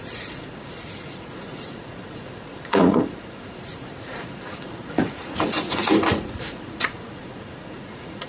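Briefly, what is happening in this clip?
Handling sounds of a RockShox Judy suspension fork and a steel ruler.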